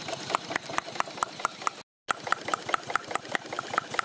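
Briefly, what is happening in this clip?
Small experimental model steam engines by George Eli Whitney running fast on steam, giving a rapid, even clatter of strokes.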